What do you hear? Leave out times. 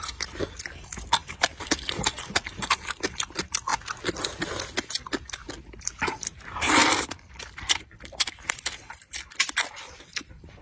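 Close-miked eating: steady wet chewing and lip-smacking clicks on braised pig's trotter and noodles.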